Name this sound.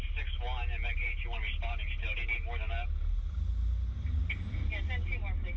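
fire truck engine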